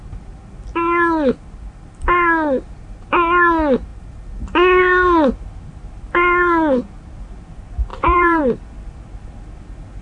My cat has an interesting meow and likes to have conversations. My half of the chat is cut.
Recorded with a Sennheiser ME-80 going straight into a Zoom H5. Noise reduction and gain added in Audition.